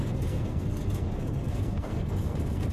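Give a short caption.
Narrow-gauge train running steadily, heard from an open-top wagon: a continuous low rumble.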